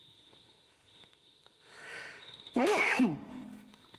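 A man sneezing once, loudly, about three quarters of the way through, after a breathy intake about half a second earlier.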